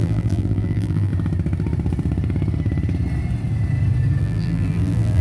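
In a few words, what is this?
ATV engine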